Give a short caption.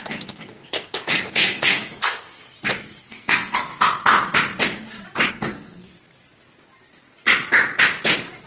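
Tile-setting work.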